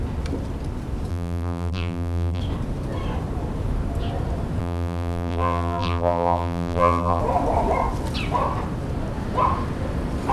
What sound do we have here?
Soundscapes > Nature
Ambience Street CalmWind
ambient, atmosphere, background, calm, city, field-recording, light-breeze, nature, outdoor, soundscape, street, weather, wind